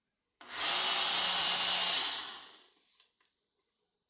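Ninja Auto-iQ blender motor blending a smoothie of fruit and ice: it starts abruptly about half a second in and runs loud and steady with a low hum. Shortly after two seconds in it winds down and stops as the blend program ends.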